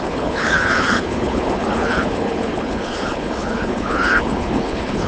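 Pied crows cawing: a run of about eight short, harsh calls, the first two longer than the rest.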